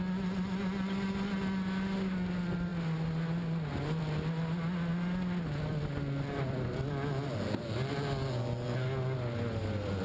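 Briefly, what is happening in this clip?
Onboard a Club 100 racing kart: its two-stroke engine runs hard throughout.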